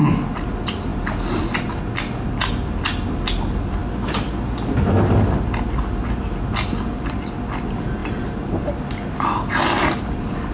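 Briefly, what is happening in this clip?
Close-up eating of wide noodles in beef noodle soup: repeated slurps of noodle strands and wet chewing, in irregular short bursts.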